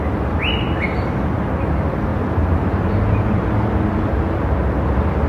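Outdoor background noise with a steady low rumble, and a bird chirps twice in quick rising notes about half a second in.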